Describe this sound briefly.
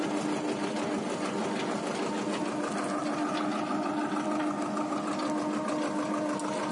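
Farm tractor's diesel engine running steadily under load while pulling a row-crop cultivator, with a fast, even clatter.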